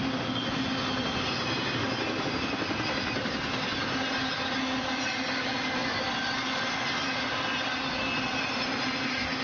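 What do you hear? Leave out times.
BNSF diesel locomotive's air horn sounding as it passes.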